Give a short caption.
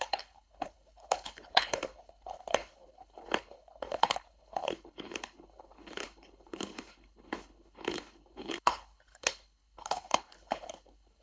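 Dry chalk chunks being bitten and chewed.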